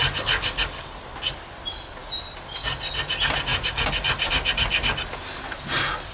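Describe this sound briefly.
A pointed steel hand tool scratching and pricking a non-slip texture into a wooden knife handle, in quick short strokes. The strokes come in two runs.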